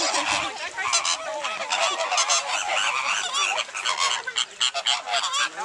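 A large flock of flamingos calling all together: a loud, continuous chorus of many short calls overlapping one another.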